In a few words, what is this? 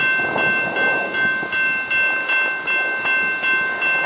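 crossing bell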